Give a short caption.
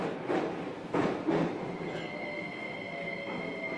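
JR Kyushu 303 series electric train heard inside its motor car: wheels knocking over rail joints.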